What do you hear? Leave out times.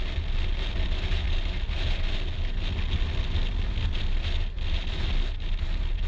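Suzuki V-Strom 650 XT's V-twin engine running on the move, with wind rushing over the helmet-mounted microphone.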